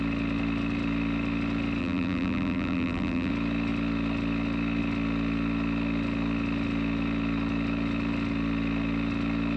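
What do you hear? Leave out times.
Fichtel & Sachs Stamo ST-204 single-cylinder two-stroke engine driving a generator, running at a steady, unchanging speed.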